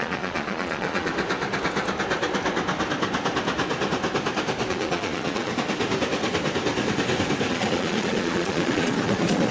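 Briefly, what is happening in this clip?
LNER B1 class 4-6-0 steam locomotive 61306 Mayflower working hard as it accelerates.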